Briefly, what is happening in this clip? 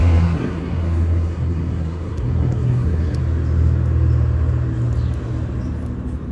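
BMW N52 inline-six engine idling with a steady low rumble, the engine whose rough idle the owner blames on clogged VANOS non-return valve filters.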